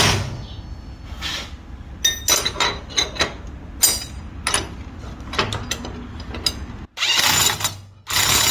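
Steel parts clinking and clanking on a steel welding table as a bolt is set through stacked steel plates. Near the end a power drill with a socket extension runs, first briefly and then again for a couple of seconds, spinning the bolt down tight against a wrench.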